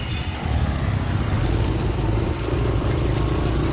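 Motorbike engine running under way, with wind and road noise; a steady engine hum settles in about one and a half seconds in.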